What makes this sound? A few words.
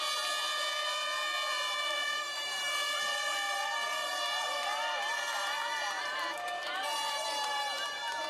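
air horn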